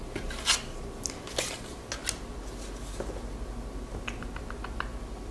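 Tarot cards being handled on a table: scattered soft taps and rubs as cards are drawn and laid down, then a quick run of small clicks about four seconds in as the deck is shuffled between the hands.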